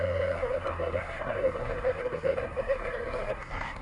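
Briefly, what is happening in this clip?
Electric RC truck's motor and gears whining under load as it pulls a weighted sled, heard from a camera mounted on the truck.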